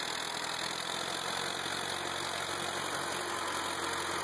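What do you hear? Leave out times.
YuMZ-6 tractor's four-cylinder D-65 diesel engine running under load as the four-wheel-drive tractor climbs a muddy slope, its engine speed rising and dipping a few times.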